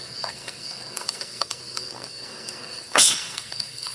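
Crickets chirping in a steady high drone, with a few light clicks of hands on the plastic trail camera and one sharp, loud click about three seconds in.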